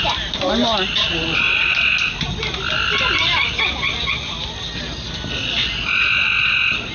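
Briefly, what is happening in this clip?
Frogs calling.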